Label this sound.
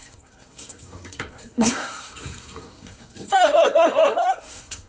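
water splashing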